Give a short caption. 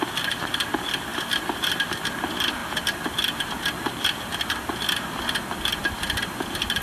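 Bicycle front wheel spinning freely on freshly cleaned, WD-40-lubricated hub bearings: a rapid, even ticking with a faint steady whine, fading slowly as the wheel loses speed.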